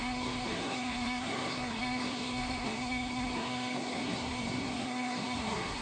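Hydraulic press's pump and motor running with a steady hum and low rumble as the ram moves.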